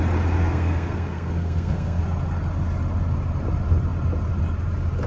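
Ram pickup truck's engine idling: a steady low hum.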